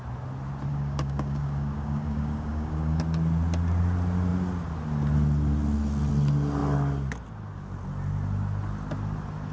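A motor vehicle engine running, its pitch shifting up and down in steps before easing off about seven and a half seconds in, with a few light clicks of a screwdriver working a plastic panel screw.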